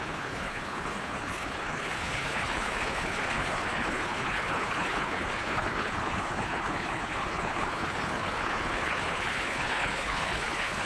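Steady, even rush of a fast mountain river running nearby.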